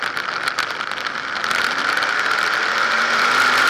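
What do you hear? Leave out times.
A 360 sprint car's V8 engine at racing speed, heard on board.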